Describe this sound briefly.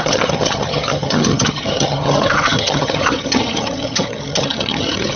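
Two Beyblade Burst spinning tops launched into a plastic stadium.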